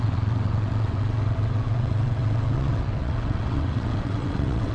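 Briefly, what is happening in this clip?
Honda 400X's parallel-twin engine running under way, heard from on the bike.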